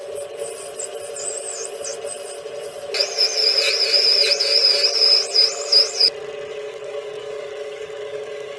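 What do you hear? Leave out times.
Mini lathe running with a steady hum while a turning tool cuts a POM plastic bar.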